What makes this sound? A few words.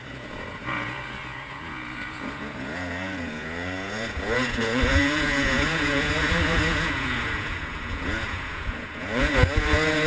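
dirt bike engine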